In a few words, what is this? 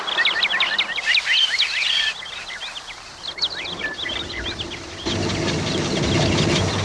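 birds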